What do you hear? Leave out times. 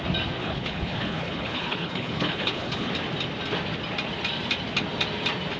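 Steady rushing hiss of wind buffeting the microphone.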